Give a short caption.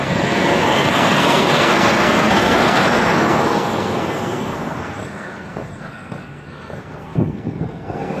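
Road traffic going past close by.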